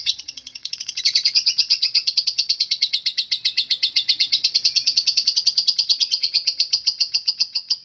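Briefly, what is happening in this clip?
Fischer's lovebird giving its long 'ngekek' chatter.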